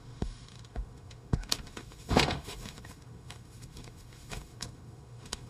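A few soft footsteps, then paper crinkling and rustling as a bundle of banknotes wrapped in a sheet of paper is handled. The loudest rustle comes about two seconds in.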